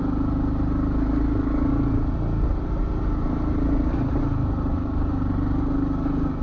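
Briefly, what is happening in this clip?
Yamaha MT-15's 155 cc single-cylinder engine running under load as the motorcycle climbs a dirt hill track, its note rising and falling a little with the throttle.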